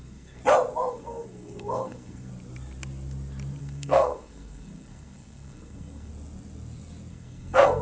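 A dog barking three times: about half a second in, near the middle, and near the end. The first bark runs on into a few shorter yelps.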